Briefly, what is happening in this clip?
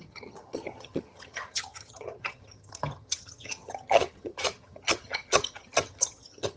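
Close-up mouth sounds of eating yukgaejang with rice: steady wet chewing and lip-smacking clicks in quick succession, broken by a few short slurps of broth from the spoon.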